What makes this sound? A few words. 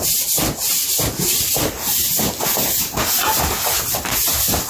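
rubbing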